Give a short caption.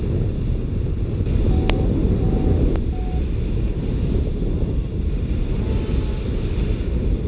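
Wind rushing over a GoPro's microphone in paraglider flight: a steady, heavy rumble. A few short high beeps come through here and there.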